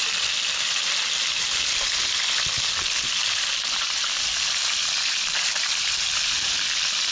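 Small river fish, mojarras and tilapia, frying in hot oil: a steady sizzle with occasional small pops.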